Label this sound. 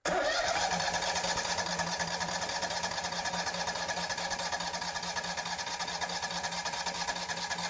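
engine starter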